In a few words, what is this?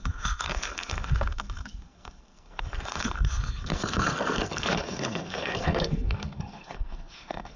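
plastic bag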